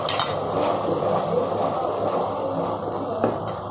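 Sauce sizzling in an aluminium kadhai as cornflour slurry is poured in and stirred with a wooden spoon to thicken it. A short, louder scrape about half a second in.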